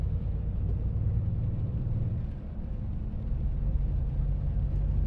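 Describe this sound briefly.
Volvo FH truck's diesel engine and tyres on a wet road, heard from inside the cab as the truck accelerates, the engine note stepping with gear changes.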